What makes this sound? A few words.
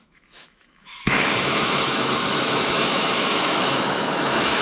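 gas torch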